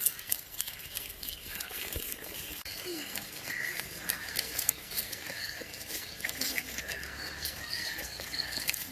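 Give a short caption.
Knife scraping scales off and cutting a whole fish on a wooden board.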